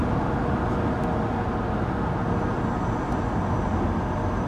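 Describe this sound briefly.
Car cabin noise while driving: a steady mix of engine hum and road and tyre noise, with a few faint clicks.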